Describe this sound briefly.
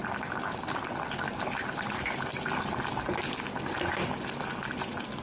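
A pot of mung bean soup boiling steadily.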